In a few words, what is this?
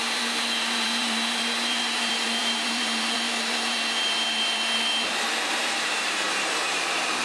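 pipe threader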